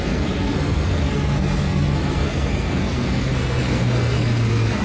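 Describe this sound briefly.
Interior of a Siemens light-rail car running.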